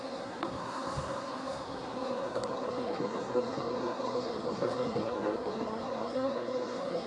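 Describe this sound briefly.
Hair dryer blowing air through a pipe into a homemade brick foundry furnace: a steady whine with a rushing hiss, running without a break.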